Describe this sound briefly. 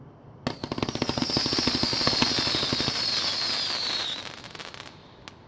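Pigzilla 142-shot consumer fireworks cake firing.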